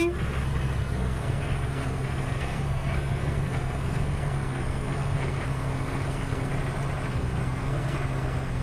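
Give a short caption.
Tata 3118 12-wheeler truck's diesel engine running steadily under way, heard from inside the cab.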